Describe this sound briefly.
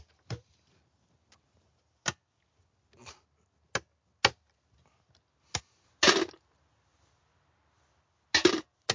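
Coins used as mancala pieces being dropped and moved on the board: single sharp clinks at irregular intervals, with a few longer clatters.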